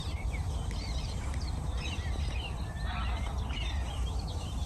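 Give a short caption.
Birds chirping and calling, many short calls scattered throughout, over a steady low rumble.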